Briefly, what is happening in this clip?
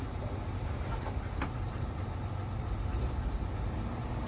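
Hino AK8 bus in motion, heard from inside: a steady engine and road rumble, with a few short clicks and rattles.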